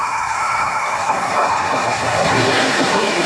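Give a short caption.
Siemens IC tilting train passing directly over the track at about 60 km/h: the rails sing with a steady high ringing as it approaches.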